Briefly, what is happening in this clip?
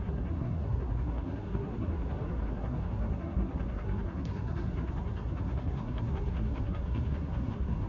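A mixed-breed dog panting steadily with its mouth open, close to the microphone.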